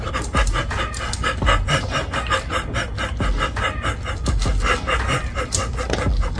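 A dog eating dry kibble from a stainless steel bowl: a quick, even run of chewing and crunching sounds, several a second.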